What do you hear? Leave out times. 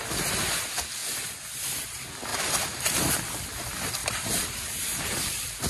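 Wind rushing over the microphone: a steady noise that surges and eases in gusts.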